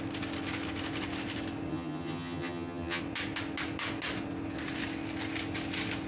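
A sheet of paper rustling and crackling as flour is poured from it into a glass mixing bowl, with a quick run of about six sharp clicks around two and a half to three and a half seconds in. A steady low hum runs underneath.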